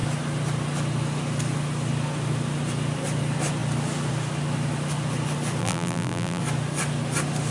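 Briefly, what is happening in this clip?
Graphite pencil sketching on a sheet of paper.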